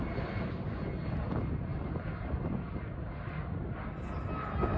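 Jet engine noise of a twin-engine airliner climbing out after takeoff: a steady rumble that swells slightly about four and a half seconds in.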